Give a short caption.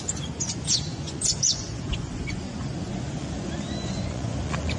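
Outdoor ambience.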